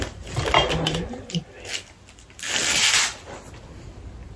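Handling noises from packaging: a few sharp clicks and knocks, then a short rustle of plastic about three seconds in.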